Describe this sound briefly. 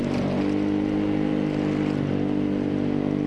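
Yamaha X-Ride scooter engine running through an aftermarket Tekamoto Trioval silencer under way.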